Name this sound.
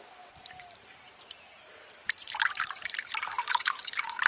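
liquid pouring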